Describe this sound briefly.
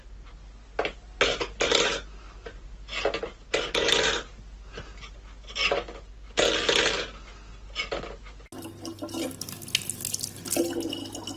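A metal pet bowl knocked and scraped about on a wooden floor in a string of short, sharp bursts.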